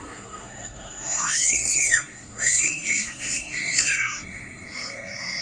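A young child crying out in a very high-pitched voice: a long rising-and-falling wail about one and a half seconds in, then a loud run of broken cries, then a weaker falling wail near the end.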